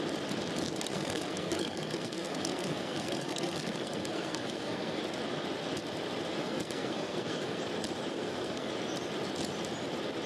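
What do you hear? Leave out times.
Road bike rolling on pavement.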